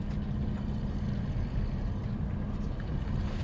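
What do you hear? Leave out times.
Boat's outboard motor running steadily under way, a low rumble with a faint steady hum.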